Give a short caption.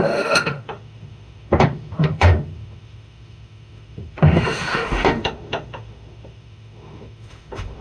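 Rocker arms being fitted by hand onto a Mopar 360 rocker shaft: bursts of metal clicking and clinking.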